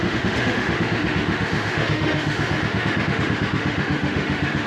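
1975 Wheel Horse C-160 garden tractor's single-cylinder Kohler K-Series engine running steadily with an even, rapid pulse.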